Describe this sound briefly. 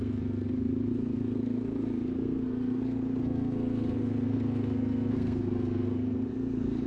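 Off-road vehicle engine running steadily at low speed, heard close up as if from on board.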